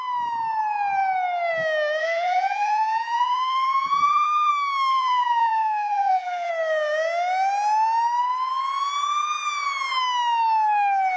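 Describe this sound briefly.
Ambulance siren in a slow wail.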